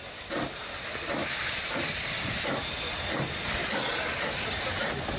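Small steam tank locomotive pulling away with its train: exhaust chuffs come about once a second at first and quicken to almost two a second, over a steady hiss of escaping steam.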